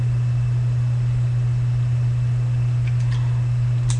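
A steady low hum with a faint hiss over it, with a faint light crinkle or two of thin can aluminum being bent by hand about three seconds in.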